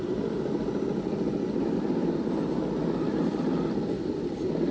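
Steady rushing of stream water pouring over a small weir.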